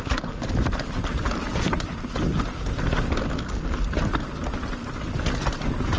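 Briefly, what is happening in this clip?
Mountain bike descending a rough, slippery dirt trail: tyres rumbling over dirt and rock with a dense, irregular clatter of sharp knocks from the bike rattling over the bumps.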